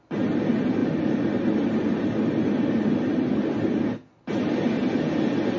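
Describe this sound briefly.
A Renpho white noise sleep machine steps through its built-in white noise and fan sounds.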